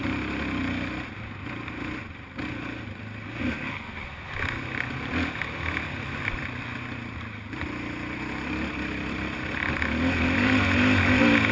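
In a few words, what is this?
ATV engine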